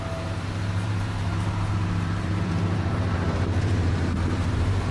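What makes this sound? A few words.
rumble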